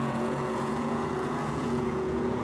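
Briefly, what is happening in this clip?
Drag-racing muscle car engines.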